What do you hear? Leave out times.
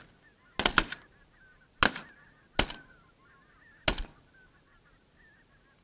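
Shotgun fire at a flight of geese.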